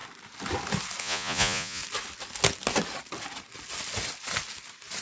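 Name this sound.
packaging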